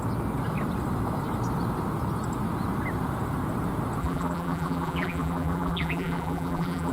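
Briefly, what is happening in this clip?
Steady rushing of river water over shallow rapids, with a dozen or so short, high bird calls scattered through it.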